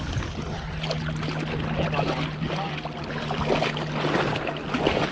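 Sea water sloshing and splashing close to a camera held at the surface, as dogs swim and paddle through shallow water. A steady low hum runs underneath and stops about four seconds in.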